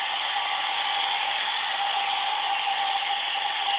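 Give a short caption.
Hair dryer running steadily: a constant whir with a steady mid-pitched hum.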